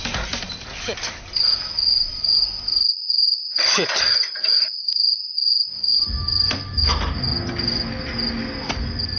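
Crickets chirping in a steady, pulsing high trill. There is a brief whoosh about four seconds in, and a low rumble with a few knocks from about six seconds on.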